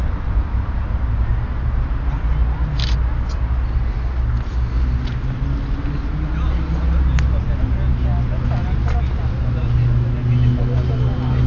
Ascolto il tuo cuore, città. I listen to your heart, city. Chapter CXXXIII - Almost sunset at Valentino park in the time of COVID19: soundwalk
"Almost sunset at Valentino park in the time of COVID19": soundwalk
Chapter CXXXIII of Ascolto il tuo cuore, città. I listen to your heart, city
Saturday, September 26th 2020. San Salvario district Turin, to Valentino, walking in the Valentino Park, Turin, five months and fifteen days after the first soundwalk (March 10th) during the night of closure by the law of all the public places due to the epidemic of COVID19.
Start at 6:00 p.m. end at 7:00 p.m. duration of recording 01:00:15. Local sunset time 07:17 p.m.
The entire path is associated with a synchronized GPS track recorded in the (kmz, kml, gpx) files downloadable here: